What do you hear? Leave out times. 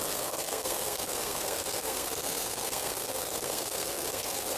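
Steady rain falling on standing floodwater, an even hiss with a fine patter of drops.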